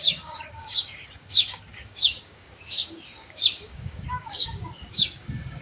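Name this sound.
bird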